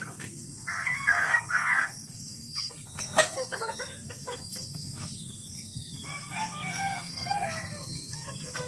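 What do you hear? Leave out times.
Kelso gamecocks crowing in several bursts.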